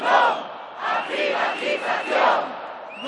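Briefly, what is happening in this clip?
A large crowd of demonstrators chanting a slogan in unison.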